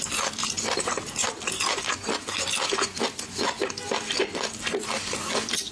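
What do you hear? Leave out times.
Close-miked chewing and biting of raw seafood, a dense run of crisp wet clicks and crunches.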